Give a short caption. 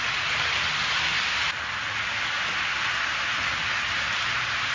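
HO scale model freight train rolling along sectional track with plastic roadbed.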